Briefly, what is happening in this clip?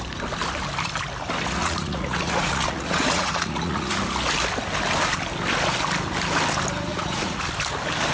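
Wind buffeting the microphone outdoors: a steady low rumble broken by frequent crackles and gusts.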